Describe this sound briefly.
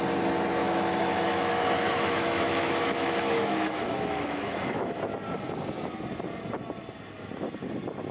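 GOMAD FDM spindle moulder's motor and spindle running free with a steady hum and whine.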